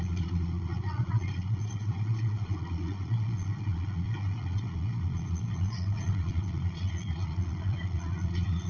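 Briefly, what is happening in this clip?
Cabin sound of a moving New Flyer XN40 bus: the low drone of its Cummins Westport L9N natural-gas engine and Allison transmission, rising and falling in pitch with speed, with passengers' voices in the background.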